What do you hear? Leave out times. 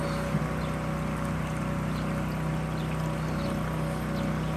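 A motor running with a steady low hum that holds one pitch throughout.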